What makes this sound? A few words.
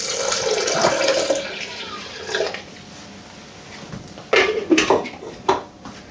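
pouring water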